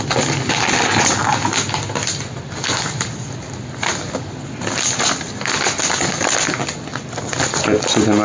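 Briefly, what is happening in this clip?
Paper wrapping being pulled off and crumpled by hand, an irregular crinkling and rustling.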